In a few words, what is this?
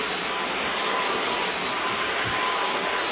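hair dryer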